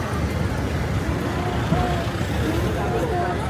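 Crowd chatter, many voices talking at once with no single speaker standing out, over a steady low rumble.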